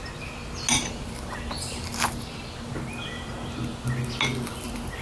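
Metal cutlery clinking against a serving board and plate while cutting into frozen ice-cream wafer sandwiches: a sharp clink about a second in, a softer one a little after two seconds, and another near the end.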